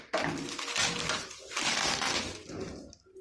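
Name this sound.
plastic wrap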